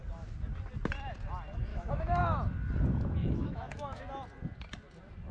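Voices of people chatting at a distance, over a steady low rumble, with one sharp knock about a second in.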